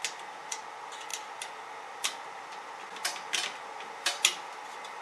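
Irregular light clicks and knocks as a plastic end-stop bracket is handled and slid along a 3D printer's aluminium frame, the loudest pair about four seconds in, over a steady faint hum.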